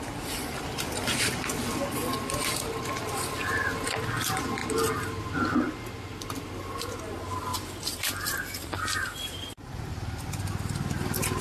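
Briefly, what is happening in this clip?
Goats tearing and chewing Portia tree (poovarasu) leaves, with scattered crisp snaps and leaf rustles.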